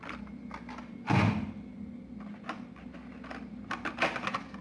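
Hot Wheels cars in plastic blister packs on cardboard cards being handled and shuffled through: a series of clicks and rustles, with one louder knock just over a second in and a quick run of clicks near the end.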